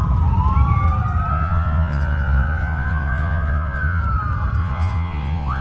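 Several emergency-vehicle sirens wailing at once, their pitches slowly rising and falling and overlapping, with a few quick yelping sweeps near the end, over a steady low rumble.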